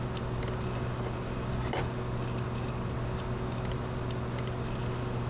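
A few faint computer mouse clicks, one sharper about two seconds in, over a steady low electrical hum.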